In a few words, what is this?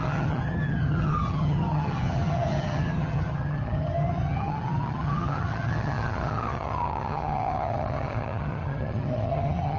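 siren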